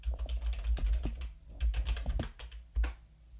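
Typing on a computer keyboard: a quick run of keystrokes entering a short terminal command, ending with one louder key press about two and a half seconds in.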